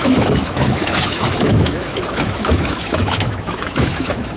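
Motorboat engines running and water sloshing as a patrol boat comes alongside an inflatable motorboat, with wind buffeting the microphone.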